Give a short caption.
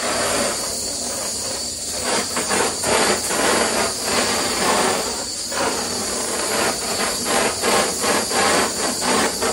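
Small handheld heat tool running with a steady hiss and a rapid flutter while it is passed over freshly poured epoxy resin.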